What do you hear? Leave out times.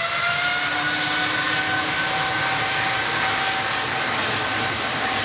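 Boeing 777-300ER's twin GE90-115B turbofans spooling up to takeoff thrust.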